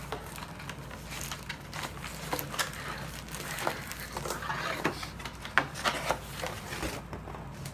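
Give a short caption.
Plastic bag crinkling and cardboard packaging rustling and shifting as a keyboard is unwrapped, with irregular knocks and clicks from handling, a few of them sharper than the rest.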